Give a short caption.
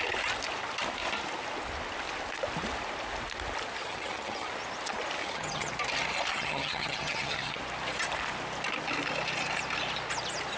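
Stream water splashing and trickling in irregular bursts, with scattered sharp clicks.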